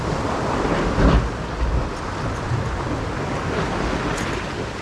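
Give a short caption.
Ocean swell surging and washing over a rock ledge below a cliff, mixed with wind buffeting the microphone.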